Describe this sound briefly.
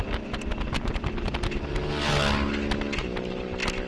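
Racing motorcycle engine held at high revs with heavy wind noise.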